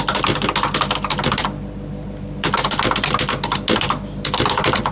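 Rapid typing on a computer keyboard, a fast run of key clicks in three bursts with a pause of about a second after the first.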